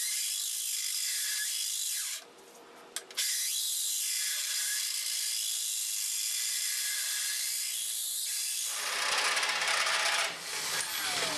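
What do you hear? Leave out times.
Drill turning a hole saw through a metal plate lubricated with WD-40.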